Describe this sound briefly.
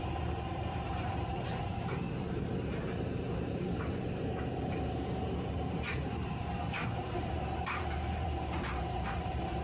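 LG front-load washing machine drum tumbling a load of clothes: a steady motor hum and rumble with irregular clicks and knocks as the clothes and their fasteners fall against the drum.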